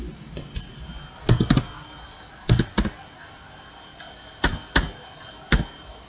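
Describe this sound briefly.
Computer keyboard keys pressed one at a time in slow, irregular typing: about a dozen sharp clicks, some coming in quick pairs and triples.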